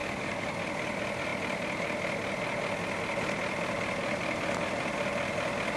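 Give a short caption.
Vehicle engine running steadily, with a constant mix of engine hum and road noise and no sudden events.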